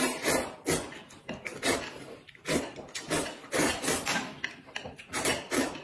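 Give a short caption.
Noodles and sauce being slurped and sucked from a plate, with smacking and chewing noises, in quick irregular bursts.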